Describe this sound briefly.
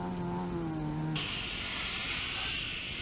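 Rally car engine running at steady revs as the cars pull away up the stage road.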